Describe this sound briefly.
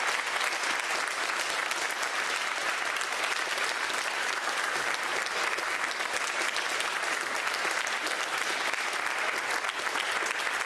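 A low steady hum.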